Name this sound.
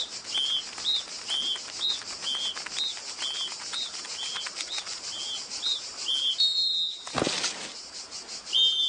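chirping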